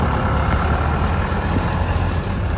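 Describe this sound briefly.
Steady low rumble of distant traffic.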